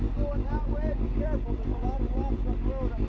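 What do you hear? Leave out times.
Suzuki GSX-R750 sport bike's inline-four engine idling steadily, with an even low pulse.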